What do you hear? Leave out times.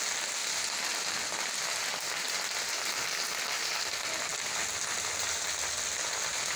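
Cut okra frying in hot oil in a steel kadhai over full flame: a steady sizzle.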